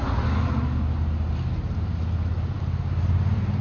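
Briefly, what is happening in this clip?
Street traffic: motor vehicles running and passing.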